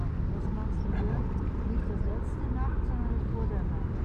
molo Audace, Trieste, Italy - bench
evening sea hearers / seerers, spoken words
September 2013